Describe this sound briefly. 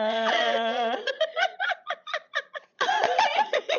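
Young women laughing hard together.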